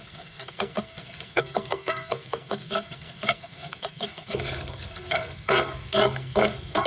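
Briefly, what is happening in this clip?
Dried anchovies sizzling as they fry in hot oil in a wok, with a metal spatula scraping and clinking against the pan again and again as they are stirred.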